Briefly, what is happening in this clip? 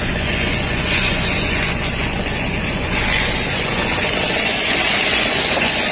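Freshly rebuilt turbodiesel engine of a Tata Telcoline pickup running steadily.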